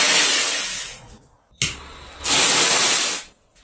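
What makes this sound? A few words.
pyrotechnic composition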